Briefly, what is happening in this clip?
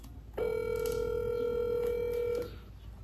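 A phone's outgoing-call ringing tone through its loudspeaker.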